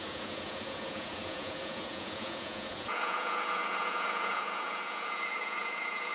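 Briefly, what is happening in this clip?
Paint spray gun hissing as base-coat paint is sprayed onto a steel caravan chassis and its brackets. It is heard in several joined clips that change suddenly in level and tone.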